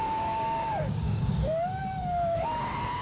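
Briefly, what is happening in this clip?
Car driving through a road tunnel: a steady low road-and-engine rumble.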